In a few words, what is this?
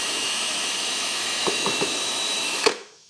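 power drill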